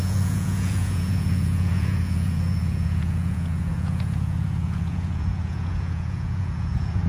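Loud, low, steady rumble of a freight train of tank cars rolling away down the track just after its rear car has cleared the crossing.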